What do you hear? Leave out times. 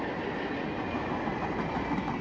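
Long freight train rolling past at close range: a steady rumble and clickety-clack of car wheels over the rail joints, with a faint steady high whine from the wheels.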